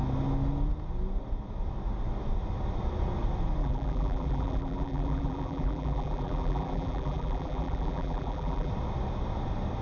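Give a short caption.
Cabin sound of an Audi S4 driving on a snow-covered road: a steady rush of tyre and road noise over the supercharged V6 engine.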